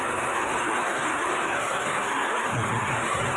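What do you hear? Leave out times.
Heavy rain falling steadily, a loud even hiss that drowns out everything else.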